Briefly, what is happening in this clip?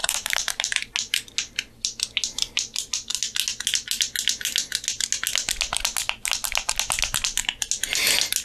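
Fidget cube's push buttons being pressed rapidly close to the microphone.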